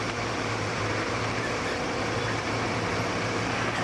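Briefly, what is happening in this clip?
Diesel engines of a hydraulic excavator and a ten-wheel dump truck running steadily while the excavator works a pile of crushed rock.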